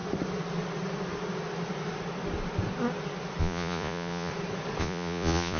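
A honeybee colony buzzing in a steady hum over an open hive, the bees disturbed as the propolis-sealed linen cover cloth is peeled back off the frames. A short, louder noise comes near the end.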